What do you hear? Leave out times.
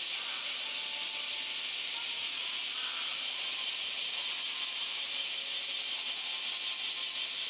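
Steady high-pitched drone of a summer cicada chorus, with faint short calls scattered through it and a few soft knocks.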